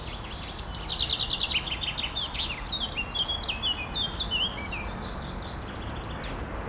morning chorus with distant highway sounds